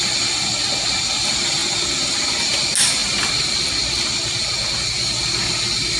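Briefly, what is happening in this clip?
Cables being uncoiled and handled over a steady hum and high whine of room equipment, with scattered short knocks and rustles.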